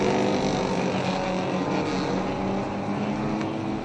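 A field of four-cylinder mini stock race cars running together at a steady pace before the start, a blended drone of engines.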